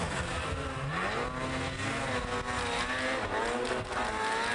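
Snowmobile engine revving hard under load while climbing a steep snow slope. Its pitch rises and falls repeatedly as the throttle is worked.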